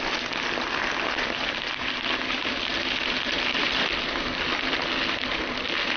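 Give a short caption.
Mountain bike tyres rolling over a dirt trail covered in dry fallen leaves: a dense noise of many small ticks that swells and fades several times as the bike speeds up and slows.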